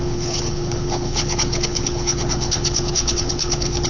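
Scratch-off lottery ticket being scratched, a run of quick short strokes starting about one and a half seconds in.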